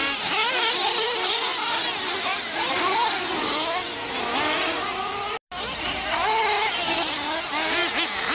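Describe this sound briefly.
Several nitro-powered RC truggies racing, their small two-stroke glow engines revving up and down in overlapping rising and falling whines.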